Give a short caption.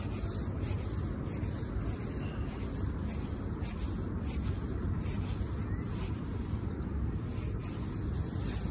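Steady low rumble of outdoor background noise, with faint scattered ticks and rubbing from the phone and rod being handled.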